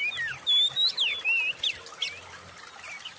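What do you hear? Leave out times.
Oriental magpie-robin singing in four bursts of quick, sweeping notes over steadily trickling water.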